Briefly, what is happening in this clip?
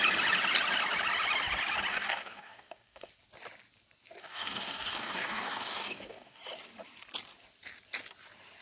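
Toy RC monster truck's small electric motor whining as it drives off through a muddy puddle, in two bursts.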